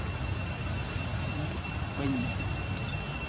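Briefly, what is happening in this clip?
Steady outdoor background: a constant high-pitched insect drone over a low rumble.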